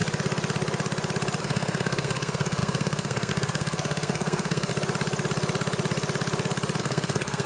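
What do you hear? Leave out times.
Small boat's engine running steadily at an even speed, a continuous drone with no changes in pitch.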